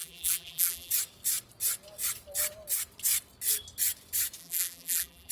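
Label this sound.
julienne peeler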